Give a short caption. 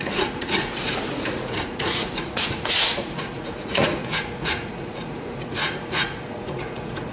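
Gritty grip tape on a metal scooter deck scraped and rubbed along the deck's edge to break off the excess tape, in irregular rasping strokes.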